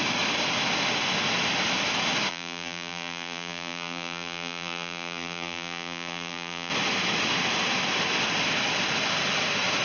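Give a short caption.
Water pouring over a low dam spillway and churning in the pool at its foot.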